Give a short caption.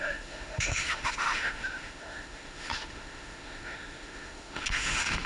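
Indistinct chatter of many voices from rowing crews crowded around the boat.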